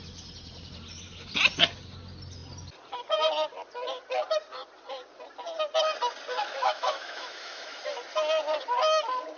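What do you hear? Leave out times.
A run of farm animal calls from clips edited together. First come scattered short bird calls.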